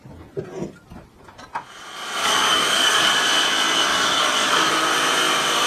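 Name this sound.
circular saw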